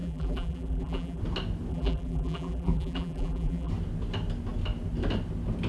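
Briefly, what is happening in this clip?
Hand screwdriver tightening the mounting screws of an interior door knob, making small metallic clicks and scrapes as the tool turns and the knob hardware shifts.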